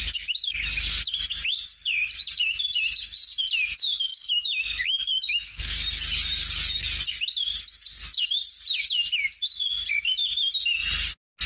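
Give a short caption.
Dense, continuous chirping and chattering of a flock of small birds, many overlapping short calls and whistles.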